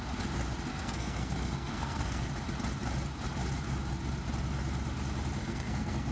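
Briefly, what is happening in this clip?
Continental W-670 seven-cylinder radial engine of an M3A3 Stuart light tank idling steadily.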